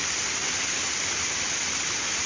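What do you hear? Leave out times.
Steady rushing water of Dudhsagar Falls pouring down the rock face.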